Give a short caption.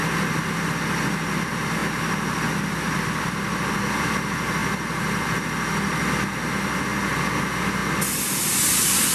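Cometto modular transporter's engine running steadily as it creeps along on its rows of tyred wheels.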